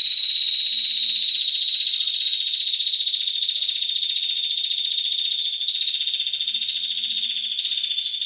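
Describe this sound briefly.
Female ashy tailorbird (red-headed tailorbird) giving long, rapid, rattling trills.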